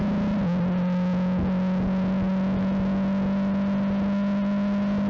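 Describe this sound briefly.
Onboard sound of a Formula 4 car's four-cylinder engine at full throttle, its note climbing slowly as the car accelerates.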